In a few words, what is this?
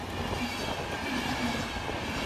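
passing train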